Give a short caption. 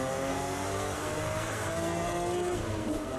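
BMW M3 E36 race car's straight-six engine heard from inside the cabin, accelerating hard with its pitch climbing.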